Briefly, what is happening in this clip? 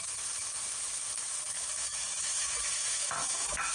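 Moong dal sizzling as it is sautéed in hot oil with onions and spice pastes in a pot.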